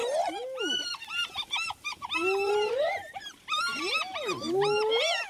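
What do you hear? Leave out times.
A pack of spotted hyenas calling over one another while mobbing a lion.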